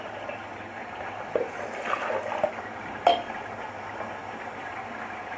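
Thick chickpea masala simmering in a pot, a steady bubbling with a few sharp pops, the loudest about three seconds in.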